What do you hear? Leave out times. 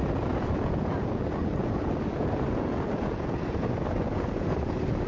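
A truck driving along a road, heard from its open cargo bed: steady engine and road noise with wind on the microphone.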